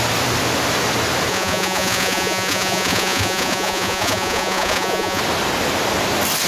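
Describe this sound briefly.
Steady rush of water flowing through a 4-metre-diameter concrete sewer overflow siphon, echoing inside the pipe.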